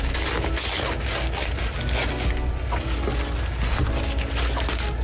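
Tissue paper rustling and crinkling as it is unfolded and pulled back from around the contents of a gift box: a run of short papery crackles.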